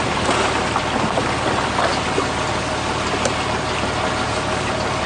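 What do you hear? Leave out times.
Engine of an old wooden fishing boat running steadily at low speed, a low even hum. Scattered faint clicks and knocks sound over it.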